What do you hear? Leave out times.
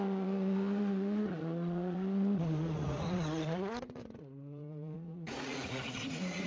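Rally cars at full throttle on a gravel stage, three passes one after another. Each engine revs hard, its pitch climbing and dropping in steps with the gear changes, over the hiss of tyres sliding and throwing gravel.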